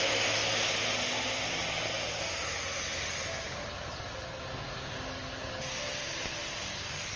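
Ginger frying in hot coconut oil in a wok: a loud, steady sizzle that eases off gradually, dropping further about five and a half seconds in.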